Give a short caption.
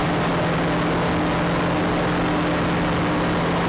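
Single-engine light aircraft's piston engine and propeller running steadily at a constant pitch, heard from inside the cockpit, loud enough to overload the recording.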